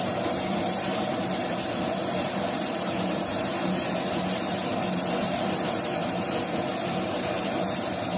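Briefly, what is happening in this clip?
CO2 laser cutting machine running as it cuts a pattern in paper: a steady rushing of air with a low, even hum.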